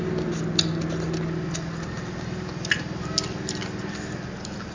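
Wet chewing and slurping of noodles and papaya salad, with a few sharp clicks of wooden chopsticks against the metal tray, the loudest about a second in and near three seconds in. A steady low hum runs underneath.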